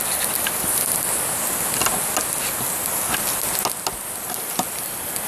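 Steady high-pitched drone of insects in summer woods, with scattered sharp crackles and snaps from a small stick campfire burning under a hanging pot.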